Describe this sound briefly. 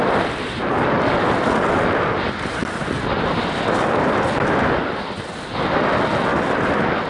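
Skis scraping and carving over hard, grainy snow on a downhill run, with wind rushing over the microphone.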